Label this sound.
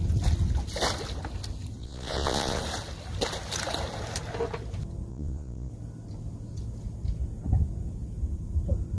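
water splashing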